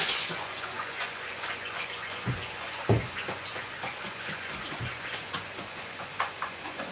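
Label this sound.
spoon and bowl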